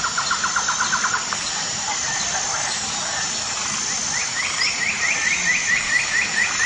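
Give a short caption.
Insects chirping steadily at a high pitch in an even pulse.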